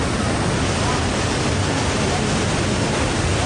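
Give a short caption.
Waterfall and rapids: white water pouring over and between boulders, a loud, steady rush.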